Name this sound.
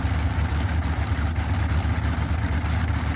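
radial aircraft engine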